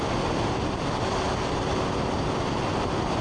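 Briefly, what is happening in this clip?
Sport motorcycle engine running at road speed. Its note climbs slowly and drops back several times, under heavy wind noise on the microphone.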